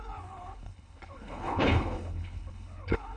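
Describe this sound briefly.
Newborn puppy giving repeated short, high-pitched squeaks and whines, many falling in pitch.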